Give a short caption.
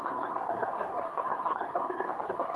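Motorcycle engine running steadily while riding, with an even, rapid pulsing beat.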